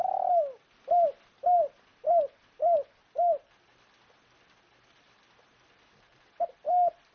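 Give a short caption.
Spotted dove (terkukur) cooing.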